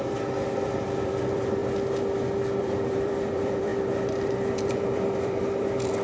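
Steady mechanical hum with one constant tone, like a machine or fan running, and a few faint clicks near the end.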